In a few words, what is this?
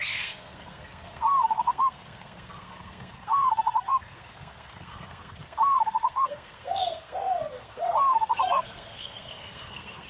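dove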